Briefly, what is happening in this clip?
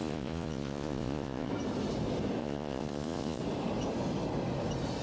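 Double-stack intermodal container train rolling past close by: a steady loud rumble of the well cars with a regular clatter of steel wheels on the rails.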